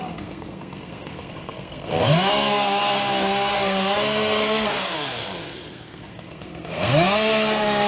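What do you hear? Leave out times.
Chainsaw cutting into oak wood, running at full speed in three bursts.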